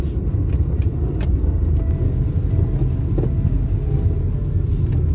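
Steady low rumble of a car's engine and tyres, heard from inside the cabin while driving, with a few faint clicks.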